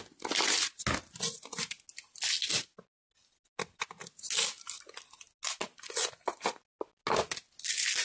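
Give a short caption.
Brown paper wrapping, plastic film and packing tape being torn and peeled off a new skateboard, in irregular short bursts of tearing and crinkling with brief pauses.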